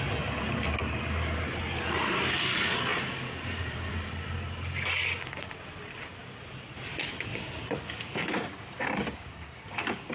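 Green engine coolant spurting out of a radiator hose as it is pulled off with hose-clamp pliers: a rushing hiss about one and a half seconds in and a shorter one about four and a half seconds in, over a steady low hum. Then several sharp clicks and knocks of tools against metal.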